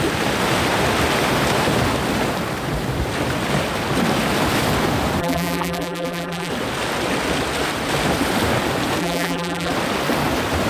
Hiddensee, Deutschland - Hiddensee - waves hitting rocks, stiff breeze
Hiddensee - waves hitting rocks, stiff breeze. [I used the Hi-MD recorder Sony MZ-NH900 with external microphone Beyerdynamic MCE 82 with windshield and fur]